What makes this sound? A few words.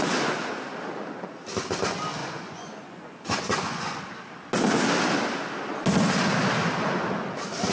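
fireworks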